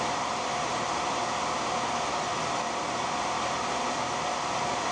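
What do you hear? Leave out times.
Shopsmith combination machine running as a lathe, a steady motor whine with a constant tone, as a graphite rod is turned in its chuck.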